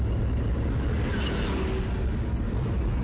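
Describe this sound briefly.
Steady, loud road and engine rumble of a Suzuki car at highway speed, heard from inside the cabin.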